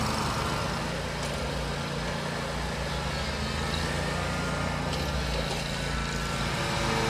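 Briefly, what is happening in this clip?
Engine of a zero-turn ride-on mower running steadily while mowing grass, a continuous drone.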